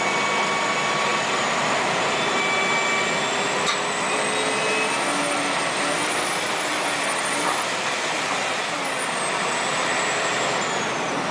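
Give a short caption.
Wheel loader's diesel engine and hydraulics working under heavy load: a loud, steady mechanical din with faint high whines that rise and fall.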